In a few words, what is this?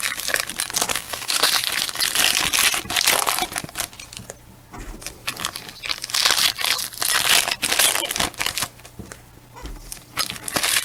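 foil wrapper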